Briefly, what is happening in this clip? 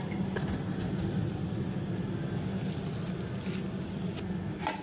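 Scattered sharp clinks of a utensil against a stainless steel bowl as starch is mixed into cooked rice, coming singly and in quick clusters of two to five, over a steady low hum.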